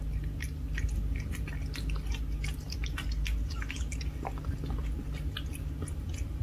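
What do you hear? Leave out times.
Two British Shorthair cats chewing food from a plate: faint, irregular little crunches and clicks, close together.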